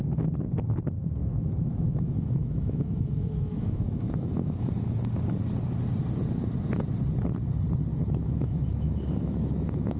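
Wind noise on the microphone of a moving motorcycle, with the KTM 390 Adventure's single-cylinder engine running steadily underneath.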